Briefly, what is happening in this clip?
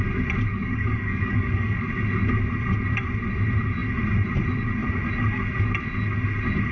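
Narrow-gauge train running along the track: a loud, steady drone with occasional faint clicks from the wheels on the rails.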